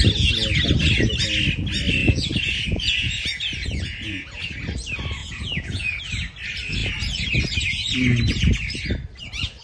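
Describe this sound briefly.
Common mynas squawking and screeching harshly and almost without pause as they fight.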